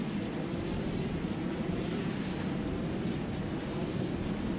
Est. Serra do Cume, Portugal - Windmills
The sound of the windmills, some cows uncomfortable with human presence and some crickets.